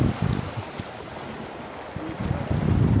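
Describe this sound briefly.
Wind buffeting the microphone over the rush of water along the hull of a Volvo Ocean 65 racing yacht under sail.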